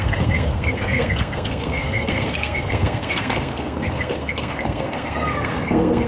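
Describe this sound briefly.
Caged birds fluttering and moving about in wire cages.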